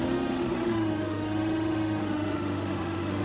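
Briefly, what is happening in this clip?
Ferrari Testarossa's 4.9-litre flat-12 engine and exhaust as the car pulls away at low speed.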